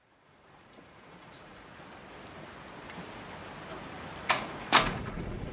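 Rain ambience fades in from silence and grows steadily louder. Near the end come two sharp clacks about half a second apart, the second the louder, and a low rumble sets in after them.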